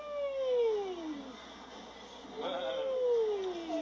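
A person's voice giving two long, drawn-out calls, each falling steadily in pitch, the first at the start and the second from a little before three seconds in, cheering on a toddler sliding down a playground slide.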